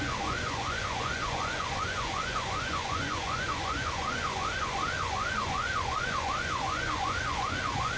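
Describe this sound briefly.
Sheriff's patrol car siren in a fast yelp.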